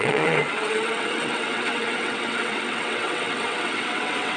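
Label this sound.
mixer grinder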